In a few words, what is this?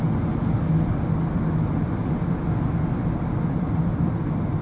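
car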